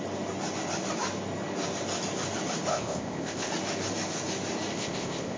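Steady fan drone with a constant low hum, with the light scrape of a knife paring the skin off a mango in short strokes in the middle.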